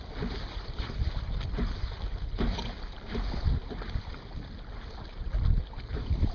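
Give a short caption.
Wind buffeting the microphone over the rush of water along the hull of a Sunfish sailboat heeled over under sail through chop.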